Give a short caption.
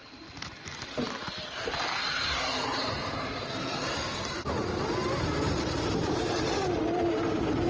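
Small electric motors and gearboxes of tiny RC crawler trucks whining as the trucks creep over roots and leaves, the pitch wandering up and down with the throttle.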